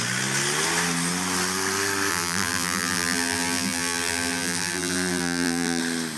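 Polaris RZR side-by-side's engine revving up within about a second and held at high revs as it drives through a wallowed-out mud hole, dropping briefly near the end and picking up again.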